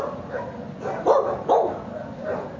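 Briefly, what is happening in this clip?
Dogs barking.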